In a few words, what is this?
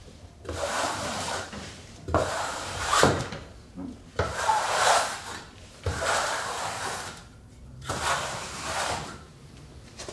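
trowel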